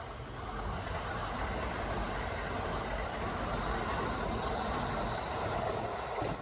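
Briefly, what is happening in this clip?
Kintetsu electric train passing by at speed, a rushing rumble of wheels on rail.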